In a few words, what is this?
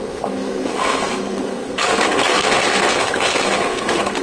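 plastic bag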